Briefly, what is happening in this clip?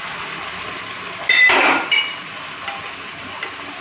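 Chopped okra being tipped into a wok of frying onion-tomato masala, over a steady low sizzle.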